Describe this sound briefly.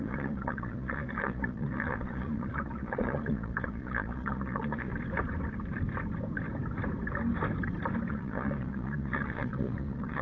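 Water lapping and splashing against a kayak hull as it moves through the water, with many small sharp splashes.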